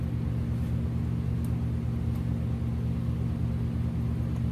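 Steady low mechanical hum with a constant drone from a machine running in the background, unchanging throughout, with a couple of faint light ticks.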